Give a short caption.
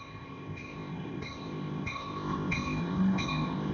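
A railroad grade-crossing warning bell rings steadily as a Union Pacific diesel freight train approaches.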